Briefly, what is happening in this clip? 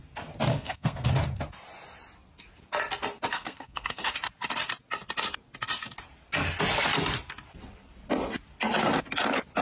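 Close-up handling of office and storage organizers: items knocked and set down on shelves, slid into place and clicked into plastic and metal holders, in short uneven bursts with brief pauses.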